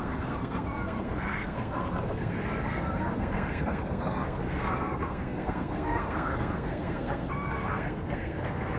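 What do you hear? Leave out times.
A large flock of waterfowl calling, with many faint, overlapping calls over steady low background noise.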